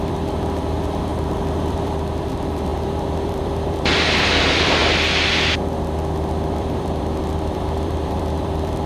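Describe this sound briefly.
Steady drone of a Cessna 172's engine and propeller in cruise, heard in the cabin.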